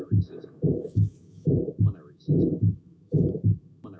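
Heart sounds heard through a stethoscope, about 70 beats a minute: each beat is a pair of thumps, with a murmur filling the gap between the first and second sound. This is the systolic ejection murmur of aortic valve stenosis.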